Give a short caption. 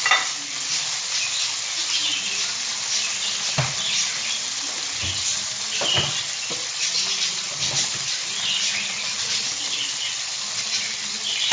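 Oil sizzling steadily in a frying pan on a gas stove, with scattered crackles and spits. A few sharp clanks of a utensil or pan break through.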